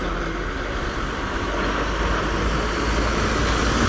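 Red MSRTC state transport bus approaching on a village road, its diesel engine rumble and road noise growing steadily louder as it nears.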